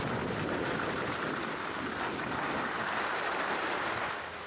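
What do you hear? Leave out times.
Skis sliding and scraping over packed snow during a downhill run, a steady rushing hiss mixed with wind on the microphone.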